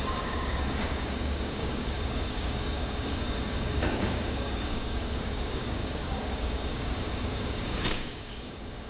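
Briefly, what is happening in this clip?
Loud, steady low rumble with a faint high whine and a few knocks.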